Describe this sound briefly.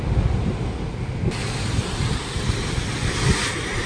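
Wind buffeting the microphone outdoors: an uneven low rumble with gusty spikes and a steady hiss.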